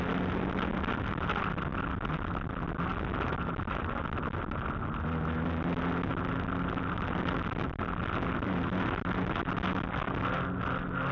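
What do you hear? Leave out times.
Old street banger car's engine heard from inside the cabin, revving up and down as it drives.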